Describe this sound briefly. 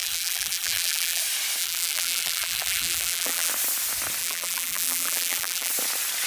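Hot oil sizzling and crackling loudly as two big black carp, just laid in, fry on a wide flat pan, with a dense spatter of small pops.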